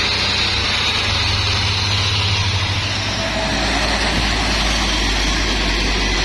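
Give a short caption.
Heavy diesel trucks driving past one after another, their engines running steadily under load on the incline.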